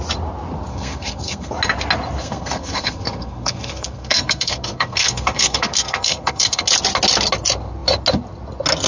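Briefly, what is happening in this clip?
Metal tools and parts clinking and clattering in irregular sharp clicks.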